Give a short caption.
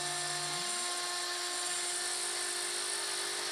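The Proxxon spindle of a homemade gantry CNC router running steadily at high speed as its bit mills a curved groove into a wooden panel. It gives a steady high whine over hiss, and its tones shift in places as the cutter moves along the outline.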